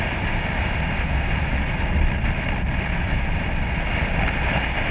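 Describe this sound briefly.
1964 Chevy C-10 pickup driving at a steady speed: a constant rush of wind on an outside-mounted camera with the truck's engine and road noise underneath. The level holds steady.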